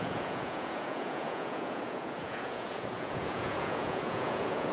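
Small ocean waves washing in with a steady rushing sound, with wind buffeting the microphone.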